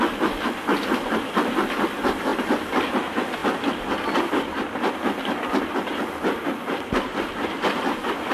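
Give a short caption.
Steam-hauled train on the move.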